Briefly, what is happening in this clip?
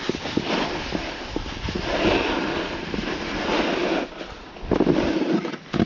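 Snowboard sliding and scraping over packed snow, with wind on the microphone; the noise rises and falls in level through the run.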